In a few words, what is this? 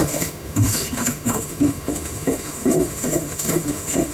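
whisk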